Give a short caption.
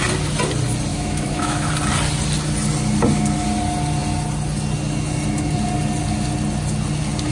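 Steady hum and low rumble of a 50-horsepower H-50 hybrid dual-shaft industrial shredder running.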